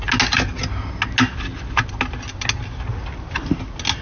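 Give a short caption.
Irregular sharp metallic clicks and clinks of a screwdriver and copper wires against the metal AC disconnect box and its terminal screws while the ground wires are fastened.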